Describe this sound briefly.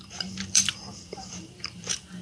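Close-up eating sounds: a person chewing spicy stir-fried instant noodles, with irregular clicks of metal chopsticks against the bowl.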